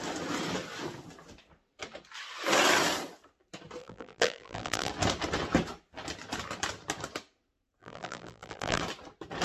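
Dry pinto beans rattling as they are scooped and poured into a five-gallon Mylar bag set in a plastic bucket, in several bursts with short pauses between, the loudest about two and a half seconds in. The foil bag rustles as it is handled.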